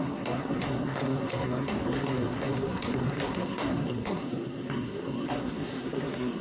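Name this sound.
spoon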